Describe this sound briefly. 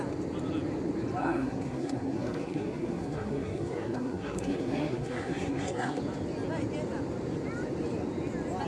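Steady drone inside a jet airliner's cabin in flight: engine and airflow noise, with faint voices in the background.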